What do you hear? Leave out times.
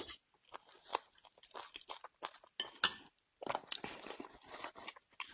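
Close-miked eating: a person biting into and chewing red-braised beef bone marrow.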